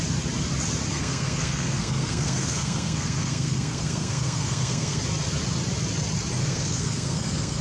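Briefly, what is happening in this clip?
Steady outdoor background rumble and hiss.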